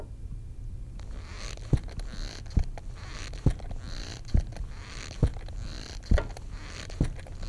Sound effects > Human sounds and actions
Squeaky boots walking
Created by recording actual doc martins being manipulated (i.e. stomped or placed at varying intensity and also in different ways). Stomping on carpet as well as cardboard. Captured on SM58.
boots, foley, squeak, walking